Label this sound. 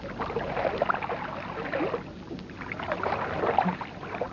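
water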